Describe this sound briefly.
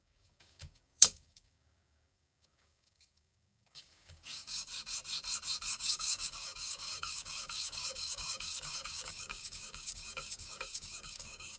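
A small steel pocket-knife part rubbed back and forth on wet sandpaper laid over a glass plate.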